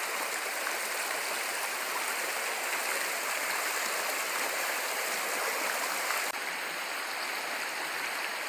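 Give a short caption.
Shallow rocky stream rushing over stones below a small waterfall.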